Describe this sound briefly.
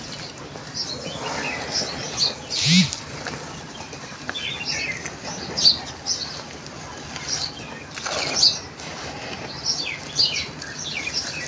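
Hands crumbling and rubbing dry, crumbly earth, a continuous run of small crackling crunches.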